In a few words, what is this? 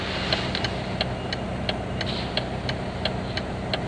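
turn signal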